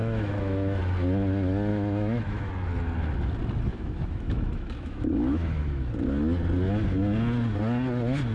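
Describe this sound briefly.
KTM 150 XC-W two-stroke single-cylinder dirt bike engine revving up and down constantly with the throttle.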